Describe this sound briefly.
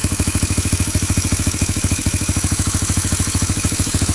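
Yamaha XTZ125's air-cooled single-cylinder four-stroke engine idling steadily, its exhaust pulsing evenly through a homemade welded mid-pipe and an aftermarket slip-on silencer.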